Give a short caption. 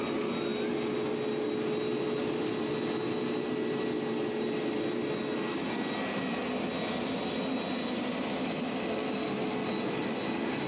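Bissell ProHeat Pet Turbo upright carpet cleaner running as it is pushed over carpet: a steady motor whine over an even rushing of suction.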